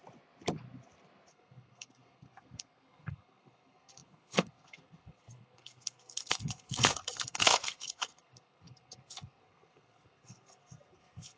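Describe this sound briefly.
Baseball trading cards being handled: scattered clicks and slides of card stock.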